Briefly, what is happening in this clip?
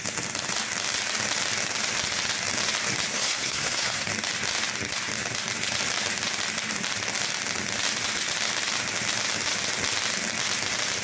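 Major League Pyro's Maximum Overdrive ground fountain firework burning.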